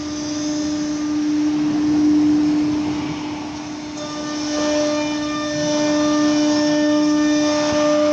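Automatic tool-change CNC wood router running, its spindle giving a steady hum with a hiss over it as it works a wood panel. About four seconds in, several higher steady tones join the hum.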